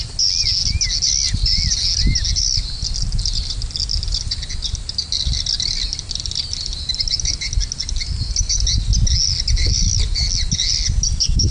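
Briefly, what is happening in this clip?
Swiftlets twittering: a dense run of rapid, high chirps.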